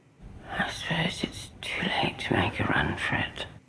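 Whispered, breathy speech lasting about three seconds, a few faint words spoken under the breath.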